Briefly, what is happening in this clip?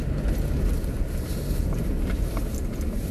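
Kia Mohave SUV driving slowly on a gravel forest road, heard from inside the cabin: a steady low rumble of engine and tyres on the loose surface.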